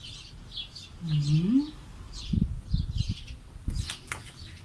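Small birds chirping over and over, a few short chirps a second. About one and a half seconds in there is a short low rising hum, and near the middle a few low thumps as magazines are handled.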